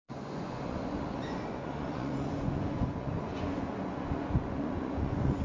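JR West 221 series electric train pulling out of the station, its wheels and motors making a steady low rumble with a few sharp knocks. The sound cuts in after a brief moment of silence at the start.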